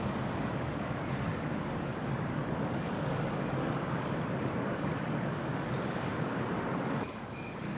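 Steady rumble of city traffic heard across the park. A little past seven seconds it drops abruptly to a quieter background with a faint steady thin whine.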